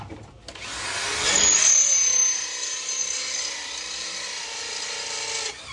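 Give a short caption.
Electric hand drill boring into a black metal frying pan.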